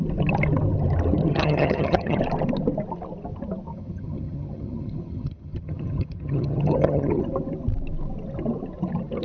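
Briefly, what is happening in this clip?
A scuba diver's regulator underwater.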